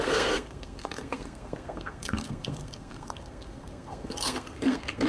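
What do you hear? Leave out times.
Close-miked eating of jjajang noodles in black bean sauce: wet chewing and mouth sounds, with a few louder slurps and smacks between bites.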